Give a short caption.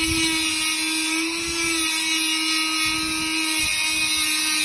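Handheld rotary tool with a small abrasive wheel grinding rust marks off a straight razor's steel blade.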